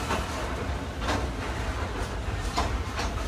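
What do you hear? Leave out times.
Long freight train of container wagons rolling past close by: a steady low rumble with irregular sharp clicks and knocks from the wheels on the track.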